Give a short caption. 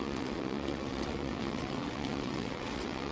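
O gauge Lionel passenger train rolling on three-rail tubular track: a steady rolling noise of the wheels and cars on the metal rails, with faint clicks.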